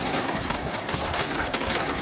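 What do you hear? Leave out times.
Fishing boat's engine running under a dense, unbroken clatter of knocks and slaps as tuna are swung aboard on poles and flap on the deck.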